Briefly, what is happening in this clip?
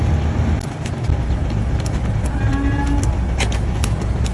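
Long-handled hoof nippers biting through a donkey's hoof wall: many sharp, irregular snaps and clicks over a steady low rumble.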